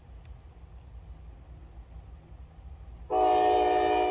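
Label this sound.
train horn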